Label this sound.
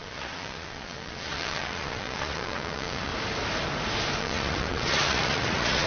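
rushing noise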